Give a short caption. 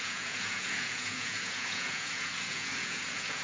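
Water pouring in a steady stream from a tap into a pool of water, splashing and bubbling without a break.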